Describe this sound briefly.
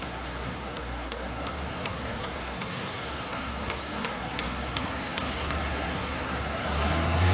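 A four-wheel drive's engine running as the vehicle wades through a deep river crossing.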